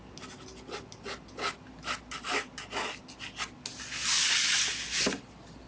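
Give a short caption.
Ink pen nib scratching across paper in short hatching strokes. The strokes come in scattered bursts.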